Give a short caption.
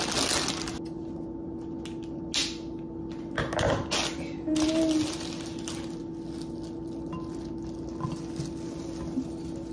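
Crinkly plastic bouquet wrapping rustling and crumpling in repeated bursts as a bunch of roses is unwrapped.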